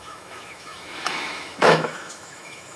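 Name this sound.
whoosh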